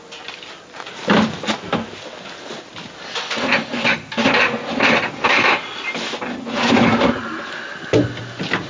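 Clunks and knocks of plastic containers, lids and a bottle being handled and set down on a pickup's tailgate, in a run of separate knocks with the loudest about five seconds in.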